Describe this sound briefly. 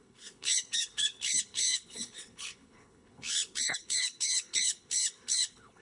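Conures screeching.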